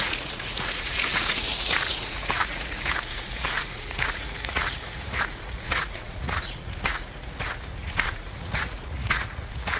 soundwalk Elsenstr. - Lohmühle - old railway track
walking along an (possibly) old railway stretch from Elsenstr. to Lohmühlenufer on a warm summer sunday evening, 10m above the normal city level. (binaural recording, use headphones)
Berlin, Germany, 27 June 2010